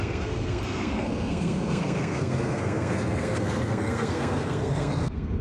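Twin-engine jet airliner flying low overhead: a loud, steady jet roar with tones sweeping up and down as it passes, cut off abruptly near the end.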